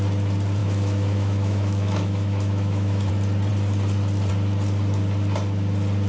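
Electric meat grinder's motor running steadily with a deep, even hum, with a few faint clicks from inside the grinder.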